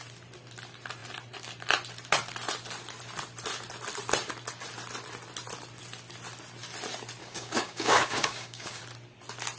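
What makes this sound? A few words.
plastic bag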